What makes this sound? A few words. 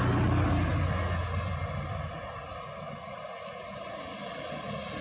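engine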